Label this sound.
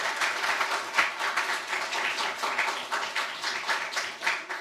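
applause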